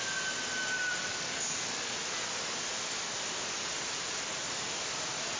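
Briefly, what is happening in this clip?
Sunbittern calling.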